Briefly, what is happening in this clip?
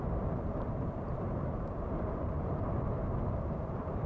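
A steady, low rumbling noise at an even level, with no distinct events.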